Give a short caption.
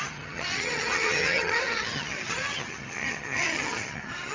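Radio-controlled off-road buggy's motor whining, its pitch rising and falling again and again as the throttle is worked around the track.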